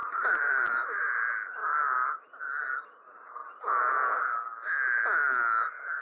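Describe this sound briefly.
Eastern spadefoot toads calling.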